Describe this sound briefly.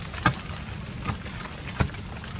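A long digging pole jabbing and scraping into earth among tree roots.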